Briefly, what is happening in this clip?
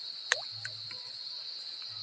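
A steady high-pitched insect chorus, with faint scattered clicks over it.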